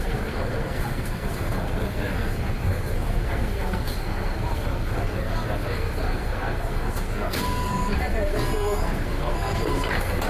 Tamsui-Xinyi Line, Taipei City - in the train
inside the MRT Train, Sony PCM D50 + Soundman OKM II
Beitou District, Taipei City, Taiwan, 16 June